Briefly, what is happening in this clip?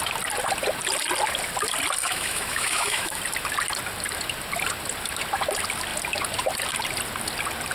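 Shallow water trickling and lapping among rocks, made of many small, irregular splashes and drips.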